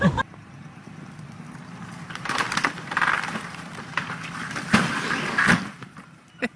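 Wooden porch roof and posts collapsing: timber cracking and crashing in several loud bursts, the loudest about five seconds in.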